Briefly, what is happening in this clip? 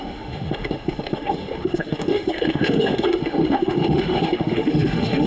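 Scuba diver breathing through a regulator underwater.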